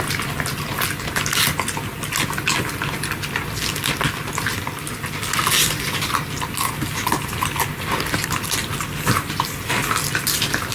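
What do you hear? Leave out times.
Dogs, a Pembroke Welsh corgi among them, eating raw cabbage leaves: irregular crisp crunches and chewing, with a few louder bites.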